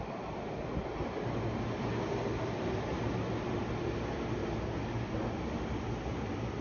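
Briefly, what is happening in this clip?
Electric commuter train running alongside an enclosed underground platform.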